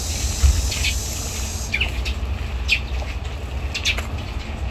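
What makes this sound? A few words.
insects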